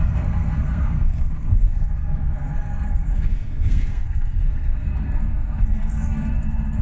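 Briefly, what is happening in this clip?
Volvo B9TL double-decker bus's six-cylinder diesel engine and drivetrain under way, heard from inside the upper deck: a steady loud low rumble with road noise, and faint whining tones that rise and fall as it drives.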